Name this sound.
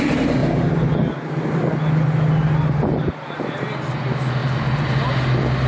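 car engine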